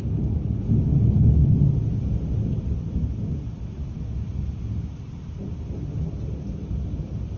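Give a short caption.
Thunder rumbling over rain.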